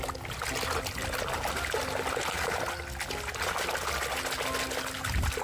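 Muddy water splashing and sloshing in a plastic basin as a hand swishes a plastic toy motorcycle through it to rinse off the mud, with continuous small splashes.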